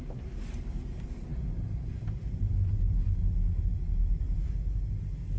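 Low rumble of an OBS Chevy Tahoe's engine and drivetrain heard inside the cabin as the truck pulls into a parking space. It grows louder about two and a half seconds in and eases off near the end.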